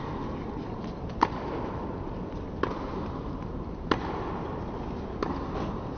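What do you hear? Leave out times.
Tennis balls struck by racket in a steady baseline practice rally.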